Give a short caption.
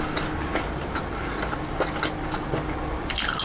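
Close-miked chewing and biting of sugar-topped French toast.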